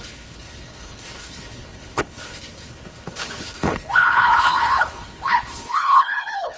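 A sharp knock about two seconds in and a heavy thud about three and a half seconds in as a basketball is played on a trampoline, followed by a boy yelling loudly in a few shouts, the last one falling in pitch.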